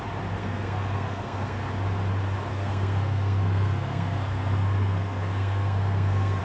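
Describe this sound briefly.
A steady low hum under a constant hiss, with no distinct events.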